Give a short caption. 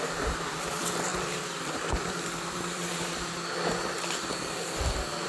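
Quadcopter drone propellers buzzing in a steady hum whose pitch wavers slightly.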